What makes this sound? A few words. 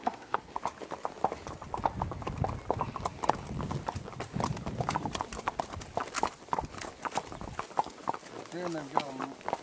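horse hooves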